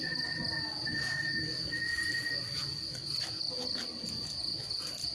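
Crickets chirping in a steady, high-pitched, finely pulsing trill, with a second, lower tone that comes and goes in short stretches.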